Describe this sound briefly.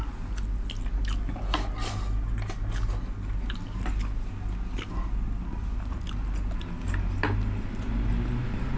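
Close-miked chewing of dinuguan pork blood stew and rice, full of wet lip smacks and sharp mouth clicks.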